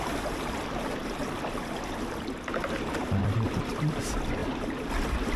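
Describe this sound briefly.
A small forest creek running steadily.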